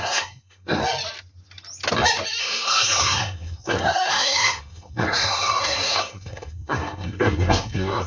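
A pig squealing: two long, loud squeals with shorter grunting calls before and after.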